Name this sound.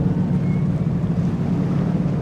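boat engine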